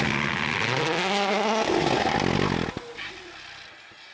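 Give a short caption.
Citroën C3 WRC rally car's turbocharged 1.6-litre four-cylinder engine coming closer, revving up and down repeatedly through the gears and growing louder. It is loudest as the car slides past close by.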